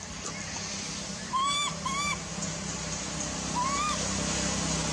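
Baby macaque giving three short coo calls, each arching up and then down in pitch, the first two close together and the third about two seconds later. A steady low hum runs underneath and grows louder near the end.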